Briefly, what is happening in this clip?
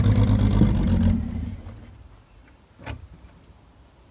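Ford XR Falcon ute's engine running and revving unevenly, labouring.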